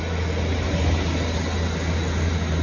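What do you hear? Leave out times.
Class 158 diesel multiple unit's underfloor diesel engines running with a steady low drone and rumble as the train moves along the platform.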